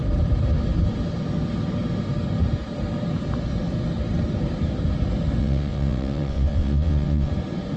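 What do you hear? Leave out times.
DB Class 185 (Bombardier TRAXX) electric locomotive standing with its cooling fans and electrical equipment humming steadily, a few faint even tones held over an uneven low rumble.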